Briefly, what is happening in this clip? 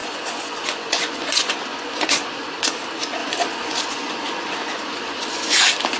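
Green masking tape being peeled off the rim of a wooden tray over cured resin: scattered crisp crackles and ticks as it lifts away.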